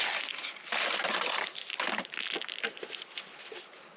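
Paper and cardboard packaging rustling and crinkling as it is handled, loudest about a second in, followed by a few light clicks and knocks that fade off.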